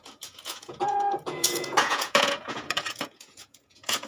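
Small clicks and clatter of gold rings being handled over a plastic display tray, with a brief held tone about a second in and a louder burst of clatter just after it.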